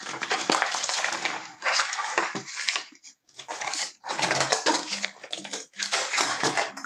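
A sheet of pink foil iron-on crinkling and rustling in irregular bursts as it is handled and pressed flat on a paper trimmer.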